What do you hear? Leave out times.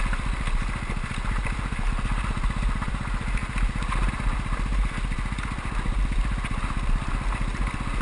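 2001 KTM 200EXC two-stroke dirt bike engine running at a fairly steady pace while riding a dirt trail, heard from an on-board camera with a constant low rumble underneath.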